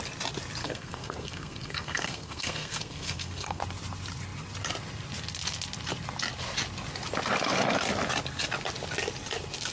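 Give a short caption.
Young raccoons moving about and chewing food, a steady run of small clicks and crackles.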